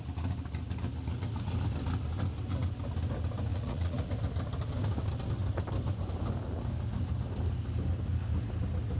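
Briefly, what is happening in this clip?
A steady low engine drone.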